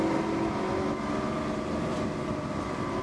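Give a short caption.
British Rail Class 55 Deltic diesel locomotive running steadily as it hauls the train. Its twin Napier Deltic two-stroke engines are heard from the coach behind, with wheel and rail noise.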